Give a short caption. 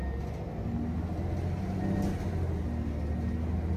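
Irisbus Agora L city bus's diesel engine heard from inside the passenger cabin: it eases off briefly.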